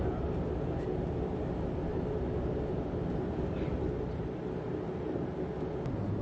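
Airliner cabin noise: the jet engines run with a loud, steady rush as the plane rolls along the runway before takeoff, with a steady hum whose pitch drops lower about six seconds in.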